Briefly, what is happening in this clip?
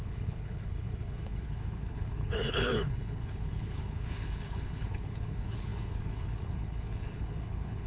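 Steady low rumble of a motorhome's engine idling, heard inside the cab while stopped in traffic.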